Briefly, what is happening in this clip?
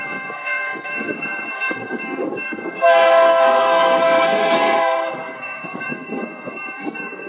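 Freight locomotive's Nathan K3HA air horn sounding the grade-crossing signal: long, long, short, long, each blast a chord of several notes, as the train approaches and passes the crossing. The crossing bell rings steadily under it, and the locomotive and train rumble grows louder as they pass.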